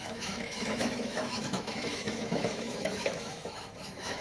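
Small wood cooking fire crackling faintly under a metal bread griddle, with light scattered clicks and taps.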